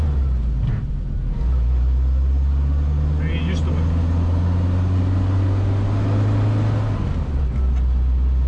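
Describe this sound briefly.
The 1962 Amphicar 770's rear-mounted Triumph 1147 cc four-cylinder engine running under load as the car is driven, heard from inside the open cabin.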